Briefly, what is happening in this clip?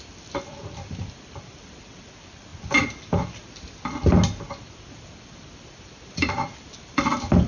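Metal kitchen tongs with silicone-tipped ends clacking and clicking as they are picked up and worked open and shut, with scattered light taps in between. The loudest clatter.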